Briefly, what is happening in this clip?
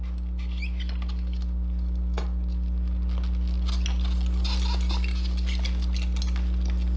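Light clicks and clinks of plastic wiring connectors and a metal turn-signal bracket being handled and fitted on a motorcycle's front end. A steady low hum runs underneath.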